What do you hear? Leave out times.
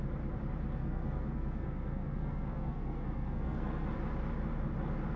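Fishing boat's engine running steadily, a constant low drone with no change in speed.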